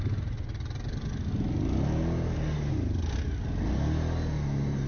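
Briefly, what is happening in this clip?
Kawasaki Brute Force 750 ATV's V-twin engine under load, its pitch rising and falling over and over as the throttle is opened and eased.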